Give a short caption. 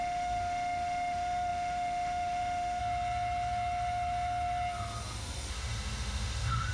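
Tormach 1100M CNC mill cutting aluminium, the machine running loudly with a single steady high tone ringing from the cut.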